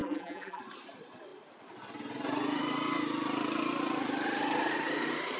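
A small motor vehicle's engine running, swelling up about two seconds in and then holding steady and loud.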